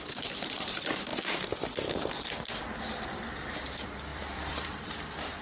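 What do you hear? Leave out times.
Crinkling and rustling as calico coated with spray adhesive is pressed and smoothed by hand onto the foam side of an upholstered stool.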